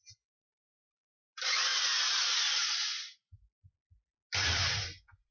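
Electric drill run in two short bursts: a run of about two seconds whose pitch sinks as it goes, then a burst of under a second, with small knocks in between.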